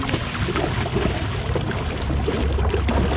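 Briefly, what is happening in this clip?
A large hooked ray, which the angler guesses is a cownose ray, thrashing and splashing at the water's surface as it is grabbed by hand.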